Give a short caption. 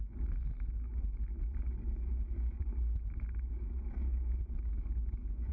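Steady low wind rumble on the microphone of a camera riding on a moving bicycle.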